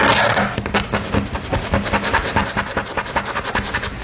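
Felt-tip marker scratching on paper as it colours in letters through a cardboard stencil, in quick back-and-forth strokes, loudest in the first half-second.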